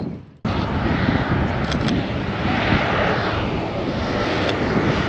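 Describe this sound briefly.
Single-engine Cessna 208B Grand Caravan turboprop passing low overhead on landing approach.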